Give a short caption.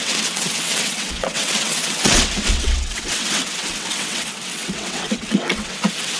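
Clear plastic bag crinkling and rustling as it is peeled off a balsa RC airplane fuselage, with scattered sharp clicks and knocks.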